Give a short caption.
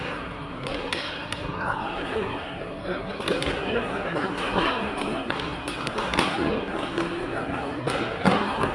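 Foot-shuttlecock rally: a few sharp kicks of the shuttlecock and players' footsteps on the sports-hall floor.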